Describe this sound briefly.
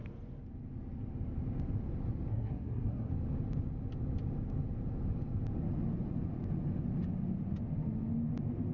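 Claas Lexion combine harvester running at work, heard from inside the cab: a steady low drone with a constant hum.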